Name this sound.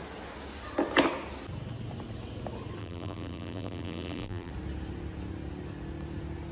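ambience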